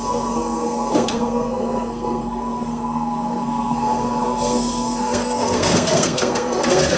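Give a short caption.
Inside a ZiU-682G trolleybus under way: the DK-213 traction motor whines steadily over the running noise.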